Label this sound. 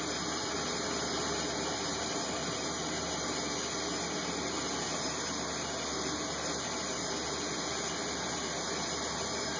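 airplane engine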